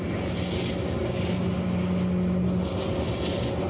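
Trailer-mounted leaf vacuum running at a steady drone, with a constant low hum, while its wide suction hose draws up leaves from a lawn.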